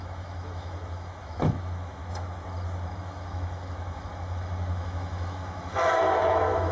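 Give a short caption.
Freight train led by an EMD SD60 diesel locomotive sounding its horn in the grade-crossing pattern: long, long, short, long. The last long blast drops slightly in pitch as the locomotive passes. Under the horn, the diesel engines' rumble grows steadily louder as the train approaches and goes by.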